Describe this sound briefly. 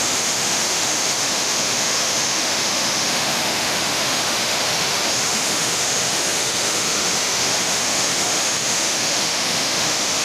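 Heavy rain falling in a steady, even downpour, with rainwater pouring off the edges of corrugated metal roofs.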